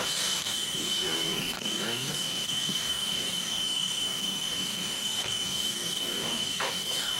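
Audio recorded through a mid-1980s RCA VHS camcorder's built-in microphone: a steady hiss under a constant high-pitched whine, with a faint voice about one and a half seconds in and two sharp clicks. The recording sounds poor, which the owner calls awful and can't explain.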